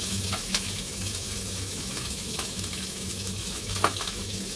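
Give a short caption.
Sliced onion, garlic, ginger and lemongrass sizzling in hot oil in a wok as they are sautéed, with a wooden spatula stirring and now and then knocking against the pan.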